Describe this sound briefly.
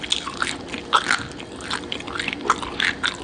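Eating crispy, sauce-coated fried chicken: crunchy bites and wet chewing, with many sharp crackles as the breaded pieces are pulled apart by hand.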